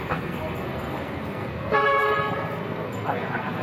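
A vehicle horn honks once, a short blast of about half a second, about two seconds in, over the steady noise of a city street. Voices come in near the end.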